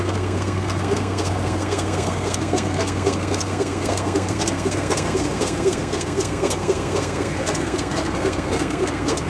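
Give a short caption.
Tractor engine running steadily while pulling a potato planter, with dense, irregular mechanical clicking and rattling over the low engine hum.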